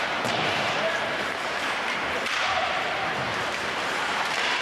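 Ice hockey game sounds in a rink: a steady rush of skates and arena noise broken by a few sharp knocks of sticks and puck, with faint shouted voices.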